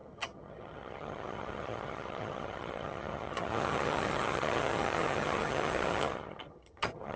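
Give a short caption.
Lakewood window fan running, its motor freshly lubricated, with a steady rush of air that steps louder as the speed control is clicked up.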